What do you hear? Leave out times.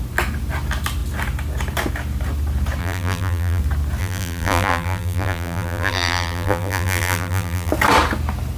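Hands working at plastic toy packaging, trying to get it open: irregular crinkles, clicks and scrapes.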